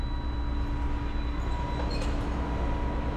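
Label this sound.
garbage truck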